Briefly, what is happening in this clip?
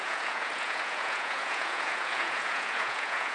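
An audience breaks into applause: a moment of hush.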